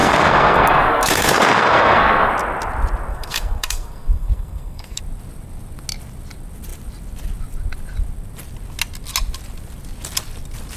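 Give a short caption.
9mm Uzi submachine gun firing on full auto.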